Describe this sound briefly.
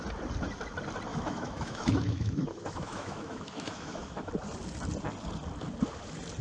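Wind buffeting the microphone over water splashing and rushing against a surfski as it is paddled.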